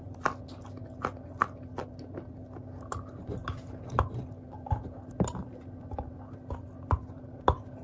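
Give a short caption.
A person biting and chewing a lump of chalk close to the microphone.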